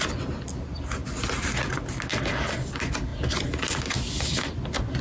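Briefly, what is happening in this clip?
Photocards being handled and slid into clear plastic binder sleeve pockets: faint scattered clicks and plastic rustles.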